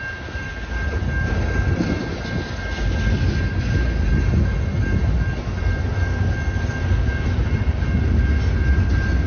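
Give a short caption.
Loaded freight train of tank cars and covered hoppers rolling slowly past at about 5 mph. Its wheels give a steady low rumble on the rail, with scattered knocks and clicks as the trucks pass over joints, under a steady high-pitched tone.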